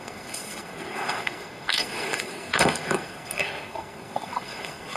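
A few short, sharp clicks and light knocks of handling, the loudest about two seconds in and others near three and three and a half seconds.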